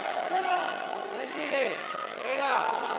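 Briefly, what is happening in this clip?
Many people's voices overlapping and calling out in a large sports hall during a judo bout.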